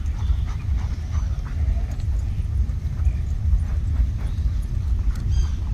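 A dog moving and sniffing about on grass, with faint scattered clicks and rustles, over a steady low rumble.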